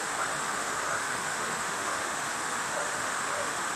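Steady hiss of background room noise, with a few faint, indistinct sounds in it.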